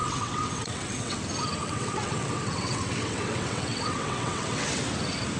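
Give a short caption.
Outdoor insect ambience: a steady very high-pitched buzz.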